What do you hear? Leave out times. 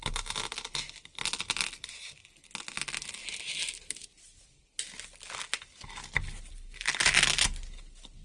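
Knife blade slicing down through a block of stacked black and white hook-and-loop (Velcro) strips: crisp, dense crackling and tearing of the hooks and loops, in repeated strokes with a few short pauses.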